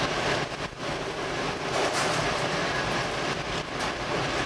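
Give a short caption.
Hurricane wind and rain beating on a vehicle, heard from inside the cabin: a steady rushing noise that swells and eases with the gusts.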